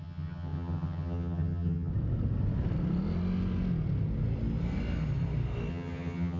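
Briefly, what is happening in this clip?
Street traffic by a busy road: a steady, heavy low rumble of vehicles, with scattered voices of passers-by.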